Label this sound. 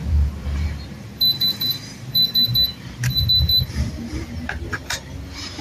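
diamond tester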